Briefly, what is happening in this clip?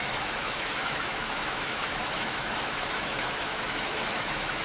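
Steady rainfall: an even, continuous hiss of rain with no breaks or single events.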